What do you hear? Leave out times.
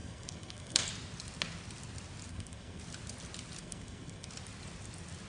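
Wood fire burning in an open fireplace, split logs crackling steadily with many small ticks and a few louder pops.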